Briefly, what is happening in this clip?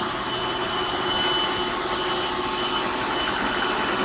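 iMaid LR500 robot vacuum cleaner running: a steady whir of its suction motor and brushes, with a thin high whine that comes and goes, as it moves from carpet onto a tile floor.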